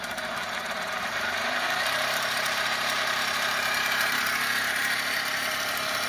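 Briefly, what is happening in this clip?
A 24-volt electric go-kart motor driving a converted outboard's gears and propeller out of the water, running loud.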